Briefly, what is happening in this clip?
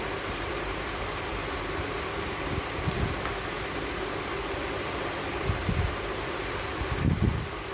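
A steady mechanical hum under a few soft knocks and rustles of paper food boxes and packets being handled.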